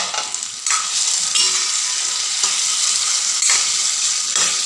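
Spiced red pumpkin cubes sizzling in a metal kadhai while a metal spoon stirs them. The spoon scrapes and knocks against the pan about once a second over a steady frying hiss.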